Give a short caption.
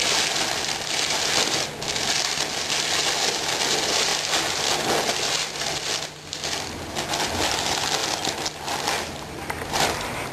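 Clear cellophane wrap crinkling in irregular spells as it is handled, gathered at the top of a gift basket and tied with ribbon.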